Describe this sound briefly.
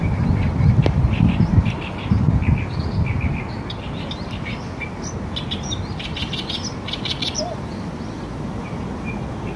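Small birds chirping and twittering over and over in short, high bursts, with gusts of wind buffeting the microphone now and then.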